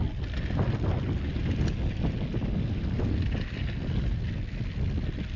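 Loud, gusty rumble of wind buffeting the camera microphone as the bicycle rides along at speed.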